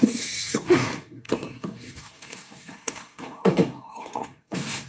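A person handling a cup of iced latte and drinking from it, with soft sips and swallows and a few light knocks of the cup.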